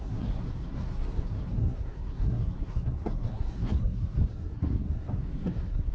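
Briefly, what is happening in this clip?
Wind buffeting the microphone over the rush of water past a sailboat's stern and wake, with frequent short splashes and slaps of water.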